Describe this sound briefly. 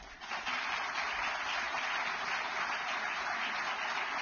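Audience applauding.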